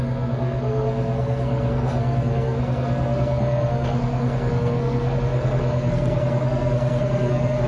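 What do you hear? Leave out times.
Condenser fan from a 1980s Lennox heat pump running steadily: a strong low motor hum under the rush of air from the spinning blades, with faint higher tones that drift slowly upward.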